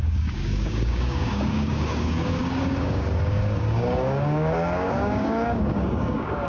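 Honda Integra Type R (DC2) 1.8-litre VTEC four-cylinder accelerating hard, its note climbing steadily in pitch for several seconds, then dropping at a gear change about five and a half seconds in.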